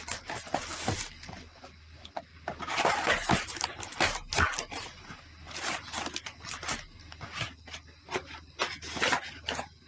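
Cardboard trading-card hobby box (Panini Select Baseball) being torn open by hand, with crackly tearing at the start and again, loudest, from about two and a half to four seconds in. Scattered light taps and rustles follow as the card packs are pulled out and set down.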